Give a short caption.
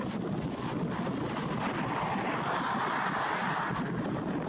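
Gale-force storm wind blasting across the microphone: a loud, continuous rush of wind noise.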